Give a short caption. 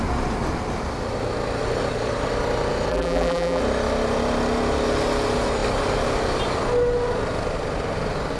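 BMW G310 GS single-cylinder motorcycle engine running while riding in city traffic, its note rising and falling a little with speed, under steady wind noise on the microphone.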